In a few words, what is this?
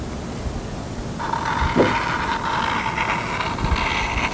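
paint pen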